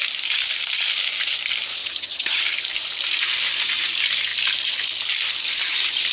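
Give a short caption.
Water spraying steadily from a garden hose onto a horse's legs and splashing onto wet, muddy ground: an even hiss.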